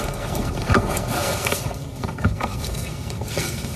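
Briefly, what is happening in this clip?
Paper tissue and food packaging rustling as a tissue is pulled out and handled.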